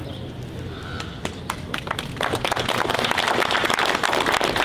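An audience applauding: a few scattered claps at first, swelling into full, steady applause about two and a half seconds in.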